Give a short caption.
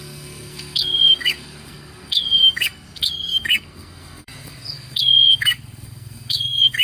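Caged tailorbird (prenjak) calling loudly and over and over: each call is a short high whistle that drops in a steep downward sweep.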